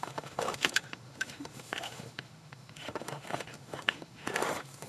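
A red 10-gauge wire in ribbed plastic loom being pushed through the firewall by hand: irregular scraping, crackling and clicks as the wire and loom rub against the panel and the hole.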